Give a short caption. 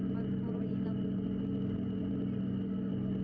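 Passenger ferry's engines droning steadily from inside the passenger cabin: a loud, unchanging low hum with a steady higher whine above it.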